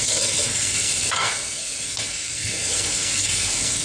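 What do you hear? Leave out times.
Kitchen tap running steadily into a sink as skinned red snapper fillets are rinsed by hand in a colander.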